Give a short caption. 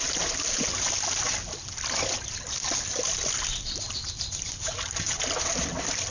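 A dog splashing and sloshing about in a garden pond, water splattering in irregular bursts with short lulls between them.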